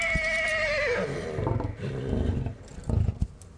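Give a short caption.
A horse neighing.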